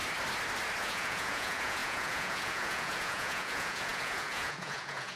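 Audience applauding: dense, steady clapping that thins out and fades over the last second or so.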